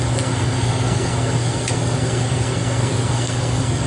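Steady low electrical hum over room hiss, with a few faint light clicks of the MacBook's plastic display bezel being pried and handled, the sharpest about two seconds in.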